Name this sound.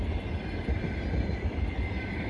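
passenger train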